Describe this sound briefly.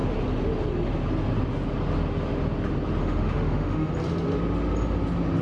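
2006 Gillig low-floor hybrid bus with a Cummins ISB 5.9L diesel and Allison EP40 hybrid drive, under way and heard from inside the passenger cabin. Its drive runs steadily, with several tones that glide up and down as the bus speeds up and slows, and faint light ticks over the top.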